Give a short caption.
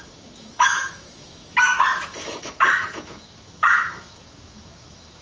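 A dog barking and whining in a film soundtrack heard through a television's speakers.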